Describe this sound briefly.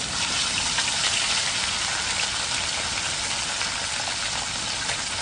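Steady hiss of heavy hurricane rain.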